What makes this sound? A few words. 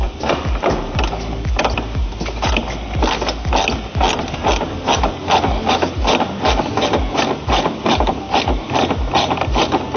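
ratchet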